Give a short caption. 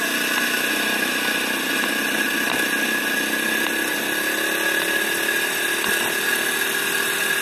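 Four-stroke 144F motorized-bicycle engine running under way.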